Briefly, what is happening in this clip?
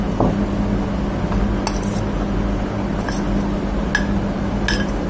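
A stainless steel spoon clinks and scrapes against a steel bowl and plate as powder is scooped from one onto the other. The clinks come as a scattered series of short, sharp ticks.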